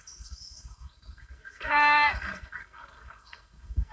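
A single drawn-out shout from a person in a gym, about half a second long, about two seconds in, over faint scattered knocks.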